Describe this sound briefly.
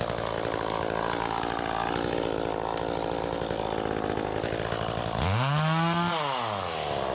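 Chainsaw engine idling and being revved up and back down over and over as it cuts through brush and tree limbs.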